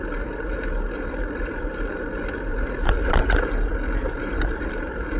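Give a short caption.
Steady rolling and wind noise of a bicycle riding along a pavement, picked up by an action camera mounted on the bike.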